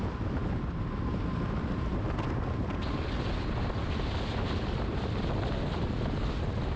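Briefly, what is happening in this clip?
Wind buffeting the microphone of a car moving at speed, with steady road and tyre noise underneath.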